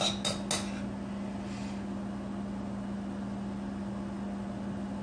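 A few quick clinks of a utensil against a dish as batter is scooped, ending about a second in. After that only a steady low hum remains.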